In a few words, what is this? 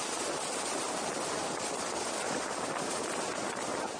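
wind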